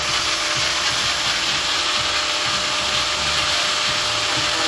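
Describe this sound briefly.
Angle grinder with a thin cut-off disc cutting through a steel bike frame, a steady high grinding hiss.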